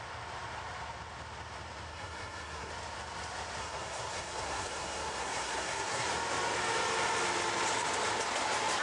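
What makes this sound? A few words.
freight train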